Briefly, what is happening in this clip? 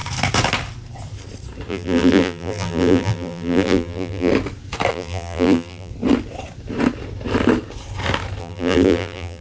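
Bites and chewing of a thin sheet of carbonated ice crusted with powdery frost.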